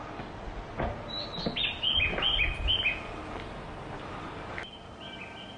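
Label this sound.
footsteps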